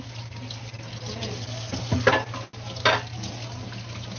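Water running steadily from a sink tap while dishes are washed, with two brief sharper sounds a little past halfway.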